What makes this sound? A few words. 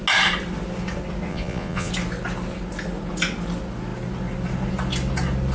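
dish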